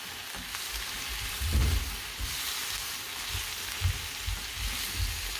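Prawns and shredded cabbage, carrot and onion sizzling in a wok while a spatula stirs them, with occasional low knocks of the spatula against the pan.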